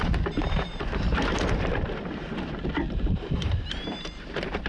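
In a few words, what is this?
variometer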